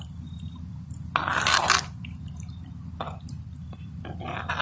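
Long-handled metal spoon stirring thick vegetable soup in a cast iron pot: a scraping, sloshing swish about one and a half seconds in and again near the end, with a light click in between.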